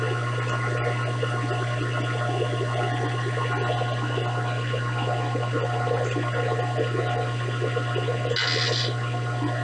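Rotary phase converter's idler motor and transformer running with a steady low mains hum while their supply is turned down through a variac toward 208 volts. A brief rustle comes near the end.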